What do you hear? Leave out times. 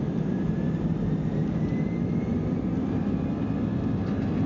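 Cabin noise of an Airbus A320-200 on the ground: the jet engines and cabin air give a steady low drone.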